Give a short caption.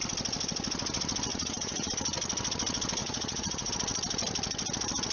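1915 Wisconsin rudder-model outboard motor with battery ignition running under way: a fast, steady firing beat, with the rush of water from the wake behind it.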